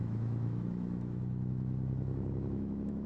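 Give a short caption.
Diesel engine of an FS ALn 668 railcar pulling under power, its note climbing steadily as the railcar gathers speed.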